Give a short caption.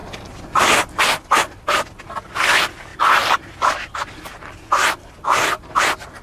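Hand trowel scraping and smoothing wet concrete in short, irregular strokes, working the fresh slab around a floor drain.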